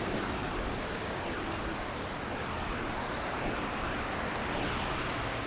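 Ocean surf breaking and washing up the beach in a steady rushing wash.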